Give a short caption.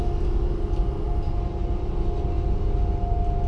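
Liebherr LHM 550 mobile harbour crane's machinery running with a steady low rumble and a steady whine, heard from inside the operator's cab, as the hoist lowers a suspended container.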